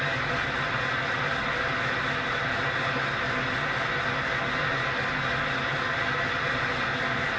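Television tuned to static, giving out a steady white-noise hiss with a faint low hum underneath.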